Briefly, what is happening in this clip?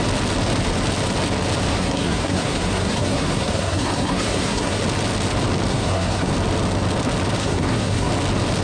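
Rain on a car's roof and windshield and tyres hissing on a wet freeway, heard inside the moving car over a steady low road and engine drone.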